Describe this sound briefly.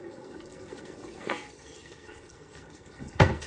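Knocks and clatter from a kitchen wall cupboard being searched for the pepper, with four sharp knocks.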